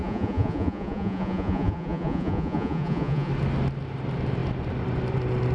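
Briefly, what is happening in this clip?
Yamaha R1 inline-four sportbike engine heard from on board at track speed.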